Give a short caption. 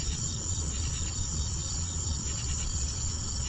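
Crickets chirping in a steady pulsing chorus over a constant deep rumble.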